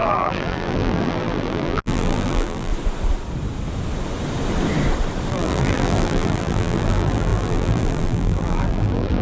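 Ocean surf breaking and washing up over the sand, with wind buffeting the microphone. The sound drops out for a moment about one and a half seconds in.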